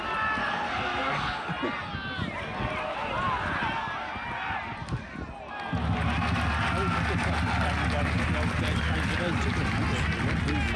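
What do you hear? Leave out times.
Football spectators talking and calling out, many voices overlapping in a chatter.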